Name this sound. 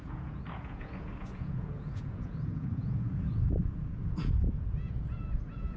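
wind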